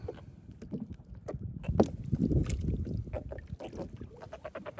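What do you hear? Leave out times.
Handling noise on a plastic kayak: irregular knocks, taps and rustles as gloved hands handle small live baitfish in the wet hatch. A few sharper knocks stand out.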